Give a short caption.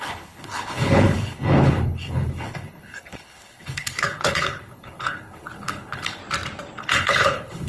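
Light clicks and taps of small metal clock-movement parts being handled and fitted to an epoxy-and-walnut clock face.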